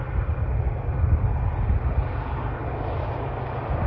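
Outdoor night ambience: a steady low rumble, with faint high-pitched chirping in quick pulsed runs about a second in and again near the end.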